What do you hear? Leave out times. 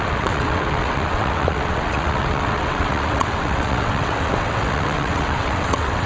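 Tennis ball being struck by a racket and bouncing.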